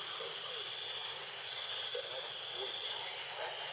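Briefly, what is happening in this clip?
Insects droning in a steady, high-pitched chorus.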